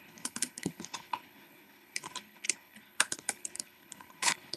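Computer keyboard keystrokes, faint and irregular, as a line of code is typed slowly one key at a time, with a short pause in the middle.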